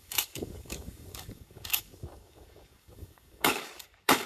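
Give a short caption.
Remington 870 TAC-14 pump-action shotgun fired in a pump-and-shoot drill.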